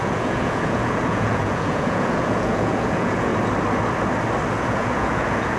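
Distant regional passenger train rolling through a rail yard, heard as a steady low rumble.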